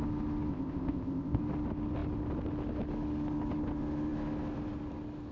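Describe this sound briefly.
Bass boat's outboard motor running steadily at cruising speed, one steady hum, with wind buffeting the microphone.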